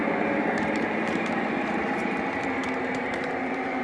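Electric model train running past close by on its curved track: a steady whining hum of motor and gearing with many light, irregular clicks of wheels on the rails.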